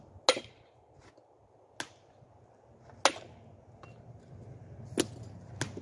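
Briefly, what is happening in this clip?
Hand chiseling of Indiana limestone: a hammer striking a steel chisel in sharp taps, about nine of them at uneven intervals.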